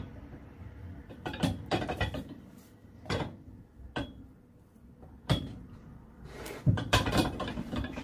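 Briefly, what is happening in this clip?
A flat-bladed prying tool being levered between a shoe's stacked fibreboard heel block and the sole.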